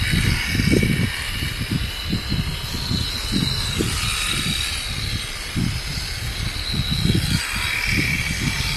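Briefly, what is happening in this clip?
Electric shearing handpiece running steadily as it clips through an alpaca's fleece, with irregular gusts of low rumbling from wind on the microphone.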